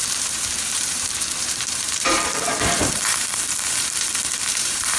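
Breaded pork cutlets shallow-frying in oil in a stainless steel skillet: a steady sizzle with scattered small pops and crackles.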